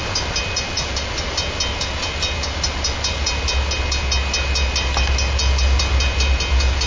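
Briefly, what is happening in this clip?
Diesel passenger train approaching, its engine rumble steady and low.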